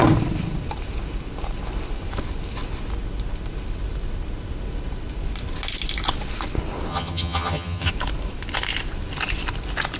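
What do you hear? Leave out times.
Kapton tape being cut and peeled off a battery pack.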